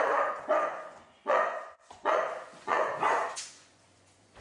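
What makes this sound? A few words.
dog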